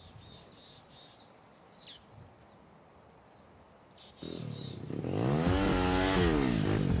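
Birds chirping faintly over quiet evening air. Then, about four seconds in, a 49cc moped engine starts running loud and is revved up and back down once.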